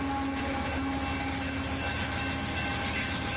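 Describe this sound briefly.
Freight train rolling through a grade crossing, wheels clicking and rumbling over the rails.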